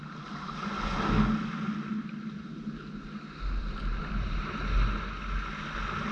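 Small waves washing onto a sand and shell beach, with wind gusting on the microphone; the wash swells up about a second in.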